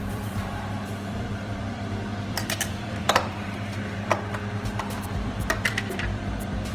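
Kitchen handling sounds: a metal fork clinking against a glass pie dish and being set down, then a plastic food container being handled. Several sharp clicks fall between about two and six seconds in, over a steady low hum.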